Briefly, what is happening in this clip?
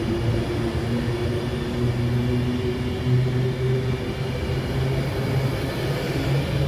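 Avanti West Coast Class 390 Pendolino electric train pulling out along the platform: a steady rumble with the electric motors' hum slowly rising in pitch as it gathers speed.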